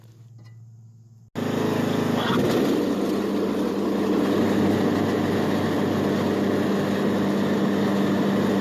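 A few faint wrench clicks, then, a little under one and a half seconds in, a Troy-Bilt riding lawn mower's engine running steadily with its blades fitted. The original undamaged blades are back on, and it sounds much better.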